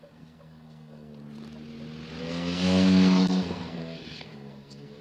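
A motor vehicle passes close by on the road. Its engine and tyre noise swell to a peak about three seconds in, then fade away.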